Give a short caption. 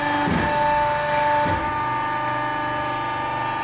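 Hydraulic hose crimping machine running with a steady hum while a hose fitting sits in its die head.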